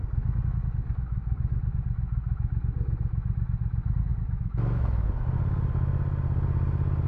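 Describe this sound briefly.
Triumph Speed Twin's parallel-twin engine running steadily at low town speed, heard from the rider's seat.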